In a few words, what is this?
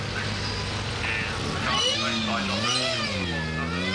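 car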